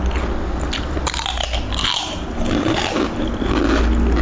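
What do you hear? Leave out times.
Close-miked eating: crunching and chewing of raw bean sprouts and thin rice noodles from a pork noodle soup.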